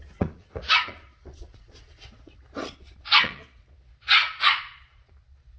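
A ten-week-old Shetland Sheepdog puppy barking in play: five short, sharp barks in irregular bursts, with a couple of thumps just before the first one.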